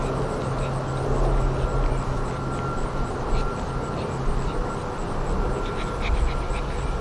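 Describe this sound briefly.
Young Alaskan Malamute puppies playing together.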